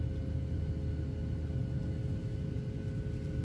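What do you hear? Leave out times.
Cabin noise of a Boeing 737-700 climbing out after takeoff: a steady low rumble from its CFM56-7B turbofan engines and the airflow, with faint steady whining tones above it.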